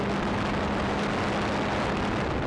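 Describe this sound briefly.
Thunder Tiger RC airplane in flight, recorded on board: heavy wind rush over the camera, with the plane's motor droning underneath, its low steady note coming and going.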